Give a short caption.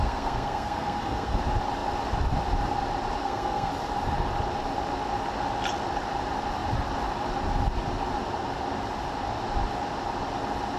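Steady machine-shop drone, a constant hum over a low rumble, as shop machinery runs.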